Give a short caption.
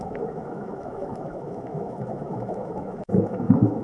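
Looping ambient background track.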